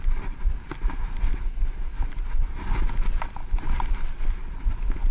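Skis running through deep powder snow, heard through an action camera's microphone as a steady low rumble of wind and motion noise, with a few short clicks and crunches scattered through.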